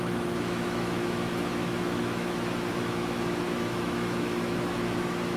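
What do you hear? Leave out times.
Transformer-type soldering gun held switched on, giving a steady low electrical hum with a buzzy edge while wire ends are being tinned.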